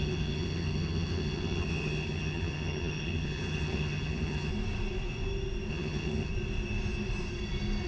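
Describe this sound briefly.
Norfolk Southern freight train rounding a sharp curve, its steel wheels squealing against the rails in several steady high-pitched tones over the constant low rumble of the rolling cars.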